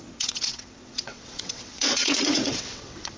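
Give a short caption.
Handling noise: scattered sharp clicks and light taps.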